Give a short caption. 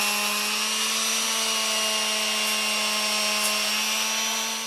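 Electric detail sander running on a wooden tabletop: a steady, even buzzing hum with the pad rubbing over the wood.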